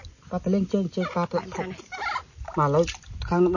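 A person's voice making short, quickly repeated 'um, um' hums at a low steady pitch, with a brief high squeak right at the start.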